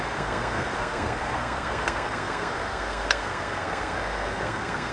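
Steady rush of a small river's fast water running below a footbridge, with two faint clicks about two seconds in and again a second later.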